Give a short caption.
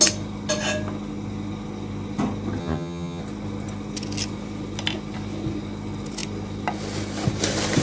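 Kitchen knife and fingers working green chillies on a ceramic plate: scattered sharp clicks of metal on the plate.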